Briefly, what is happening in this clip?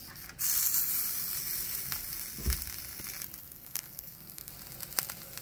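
Filled corn-masa gorditas sizzling on a hot stovetop griddle (comal).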